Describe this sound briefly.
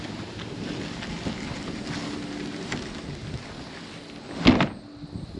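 Plastic fishing kayak hull scraping and rustling over grass as it is dragged, growing quieter.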